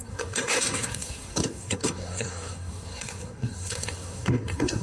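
Steel cassette cogs clinking and an adjustable wrench clanking as the aluminum freehub body is rocked and levered out of a Shimano 10-speed cassette, where it is stuck because the cogs have dug into it. Irregular sharp metal clicks and clanks, the loudest about half a second in and about four and a half seconds in.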